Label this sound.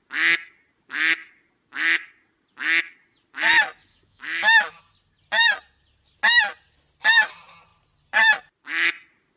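duck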